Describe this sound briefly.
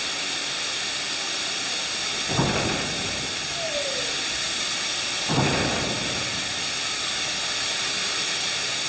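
Pacific-class steam locomotive 3801 hissing steam steadily while it is turned on the turntable.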